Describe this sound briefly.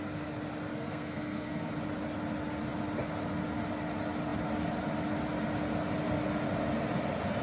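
Battery-powered shunting locomotive moving slowly past at close range, with a steady electric hum over a low rumble that grows louder as it comes nearer.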